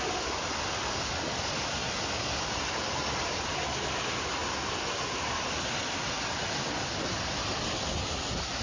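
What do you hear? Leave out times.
High-pressure water jet from a pressure washer spraying steadily onto a motorcycle's bodywork and rear wheel, a continuous hiss of spray.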